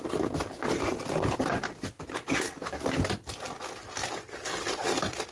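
Paper and plastic packaging crinkling and rustling unevenly as hands dig into a cardboard camera box and lift out the wrapped camera.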